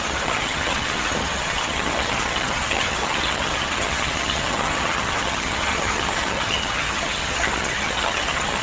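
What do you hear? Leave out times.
Steady patter and splash of falling water, even and unbroken.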